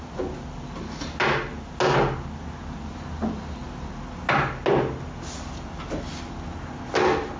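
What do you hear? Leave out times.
Stiff cardboard notebook covers knocked and set down on a wooden desk while being sorted: seven sharp knocks at uneven intervals, some in quick pairs.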